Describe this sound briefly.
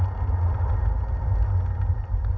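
Steady low wind rumble on a handlebar-mounted GoPro while riding a bicycle, with tyre hiss on a concrete path.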